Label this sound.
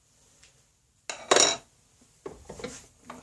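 hand file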